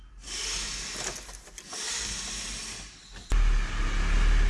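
VW T4 van's engine starting about three and a half seconds in and then running steadily, heard from inside the cab; before that only faint handling noise.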